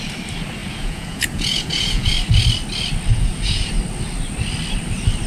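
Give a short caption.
Birds calling.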